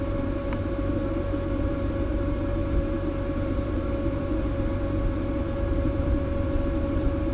another maribor2012 inflated globe, this one on the banks of the river.
Maribor, Slovenia